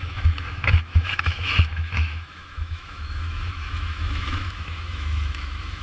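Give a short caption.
Muffled engine noise under a heavy, fluctuating low rumble on a jostled camera microphone.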